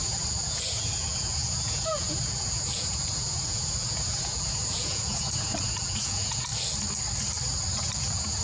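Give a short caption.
Steady insect chorus of forest crickets or cicadas: two constant high-pitched tones held without a break, over a low rumble, with scattered faint clicks.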